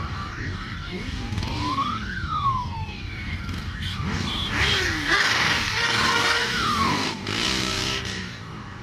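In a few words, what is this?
siren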